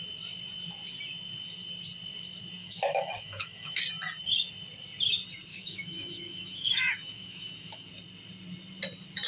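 Steady high insect trill in the background, broken by a few sharp clinks of kitchen utensils: two about a second apart in the first half, and a quick pair near the end.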